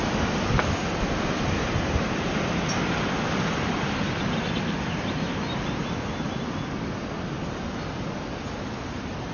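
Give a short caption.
Strong storm wind gusting, with the wind buffeting the microphone in a low fluttering rumble.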